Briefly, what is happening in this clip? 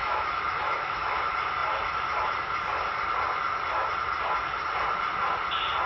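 HO scale model trains running past on the layout.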